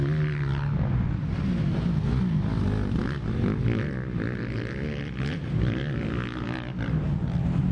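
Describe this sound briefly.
Several motocross dirt bikes riding a dirt track, their engines revving up and down in pitch as they accelerate, shift and back off through the corners and jumps.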